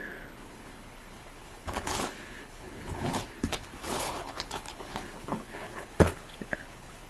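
Rustling of a clear plastic LEGO parts bag as small plastic bricks are picked through, with several sharp clicks of bricks being handled; the loudest click comes about six seconds in.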